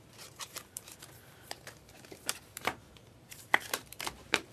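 Panini Prizm basketball trading cards being flipped one after another through a hand-held stack, giving a scatter of about a dozen quiet clicks and snaps as card edges slide off and tap against each other.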